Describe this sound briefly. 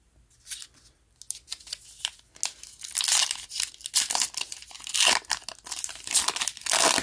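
A 2023 Topps Heritage baseball card pack wrapper being torn open and crinkled by hand.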